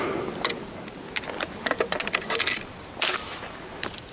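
Shotgun being handled: a scattered run of small metal clicks and clinks, then one louder metallic clack with a short ring about two and a half seconds in.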